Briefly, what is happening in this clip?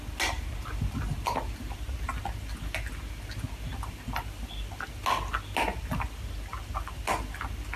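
A Staffordshire bull terrier and a cat chewing and licking at food on a carpet: irregular small wet clicks and smacks, with a few sharper, louder clicks scattered through.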